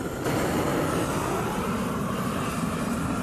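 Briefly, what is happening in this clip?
GrillGun propane torch blasting its flame onto charcoal briquettes to light them.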